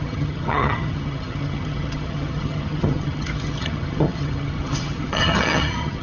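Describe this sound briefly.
Silicone spatula scraping thick coleslaw out of a glass mixing bowl into a smaller glass bowl and stirring it, with scattered clinks and knocks of glass and spatula.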